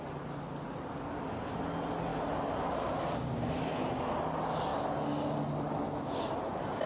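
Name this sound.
road traffic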